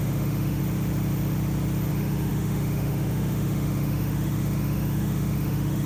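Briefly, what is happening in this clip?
Steady drone of a Harvard trainer's Pratt & Whitney R-1340 nine-cylinder radial engine and propeller, heard from on board with air rushing past.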